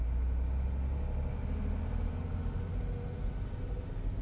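Mercedes-Benz 1418 4x4 truck's diesel engine running steadily while driving, a strong low rumble heard inside the cab.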